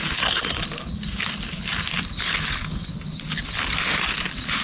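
Dry leaf litter rustling and crackling in short irregular bursts under gloved hands as small white mushrooms are picked from the forest floor. A faint steady high-pitched tone runs underneath.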